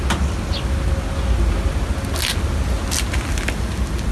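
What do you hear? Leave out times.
Outdoor ambience: a low steady rumble with a few scattered clicks.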